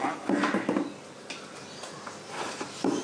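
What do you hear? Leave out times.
Wooden fluted dowels pulled out through a wire-mesh cylinder, giving separate clicks and knocks as they scrape the mesh and knock together.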